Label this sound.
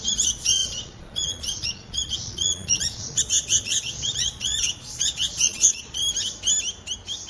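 bird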